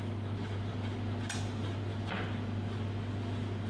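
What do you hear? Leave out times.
Stainless-steel piston funnel clicking and clinking now and then as its lever is worked to release liquid into a mould, over a steady low hum.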